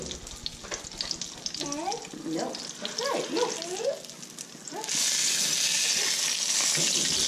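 Cornmeal-breaded speckled trout frying in oil in a nonstick pan: a light crackling sizzle that jumps to a loud, steady hiss about four and a half seconds in, as the fillet is moved with a spatula, lasting nearly three seconds.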